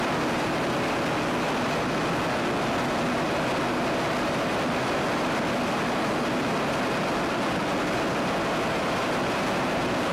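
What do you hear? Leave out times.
Textile spinning mill machinery running: a loud, steady mechanical din with several constant hums and no let-up.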